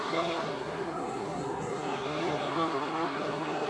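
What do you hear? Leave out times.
Steady outdoor background noise, an even hiss and rumble.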